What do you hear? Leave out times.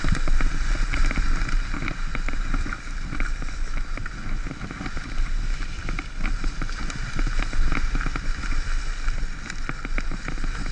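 Mountain bike riding down a dirt trail, heard from a camera on the rider: a steady rush of tyres on dirt and wind, with many small rattles and knocks from the bike over the rough ground.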